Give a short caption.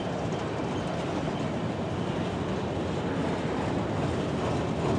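Enclosed autorack freight cars rolling past close by: the steady rumble of steel wheels on the rails, with a running clatter of wheels over the track.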